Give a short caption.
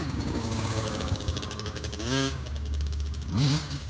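Dirt bike engines running on a trail, the revs rising and falling again and again with the throttle, more than one bike at once.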